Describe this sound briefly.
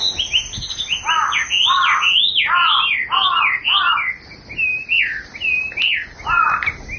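Chinese hwamei singing: loud, rapid runs of varied whistled notes that slide up and down, delivered in bouts with short pauses between them. A steady high-pitched buzz runs underneath.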